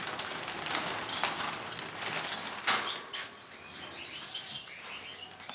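Gouldian finches fluttering and flapping their wings in a wire cage as they are caught by hand, in short scrambling bursts, with some chirping.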